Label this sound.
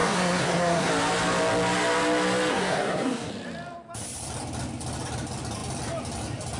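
drag car engine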